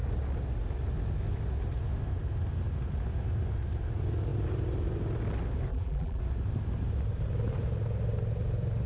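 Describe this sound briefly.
KTM 1290 Super Duke GT's V-twin engine running on the move, a steady low rumble whose note rises and falls a few times with the throttle.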